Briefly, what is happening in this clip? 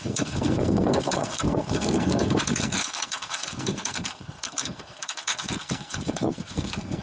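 Small paint roller run back and forth along a wooden strip, giving a soft wet rubbing with irregular clicks and knocks.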